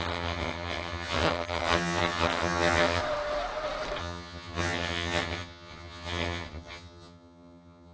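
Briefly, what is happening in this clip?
Car dashboard camera's sound while driving at speed: steady road and wind noise.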